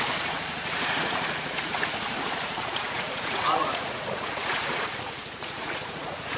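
Wind buffeting the microphone over the rush of surf on a beach, with faint voices about three and a half seconds in.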